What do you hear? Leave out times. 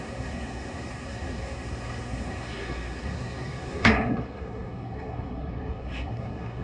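Steady running rumble of a Long Island Rail Road M3 electric railcar, heard inside its small stainless-steel restroom.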